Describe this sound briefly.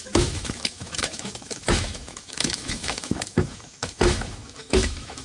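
Hatchet chopping into bamboo.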